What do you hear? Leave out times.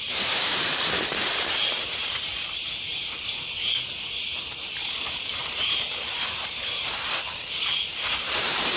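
Insects chirring steadily in a high-pitched chorus throughout.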